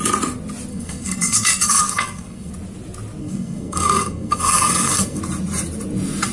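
Metal scriber scratching marks onto a steel rectangular tube along a steel try square, in about four short scrapes, with a couple of sharp metal clicks of the tool and square against the tube.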